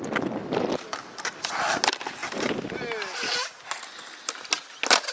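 Skateboard wheels rolling on smooth concrete flatground, then the clack of the board being popped and landed in a flatground trick. One loud sharp slap of the board comes about five seconds in.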